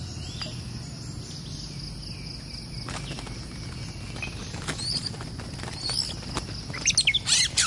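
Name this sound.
magpie-robin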